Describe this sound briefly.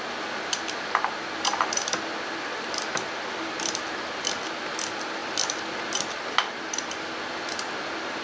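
Hand ratchet clicking in short, irregular runs of ticks while working on the spark plugs under the ignition coils.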